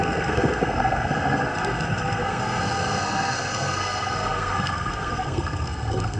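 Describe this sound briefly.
Scuba diver breathing through a regulator underwater.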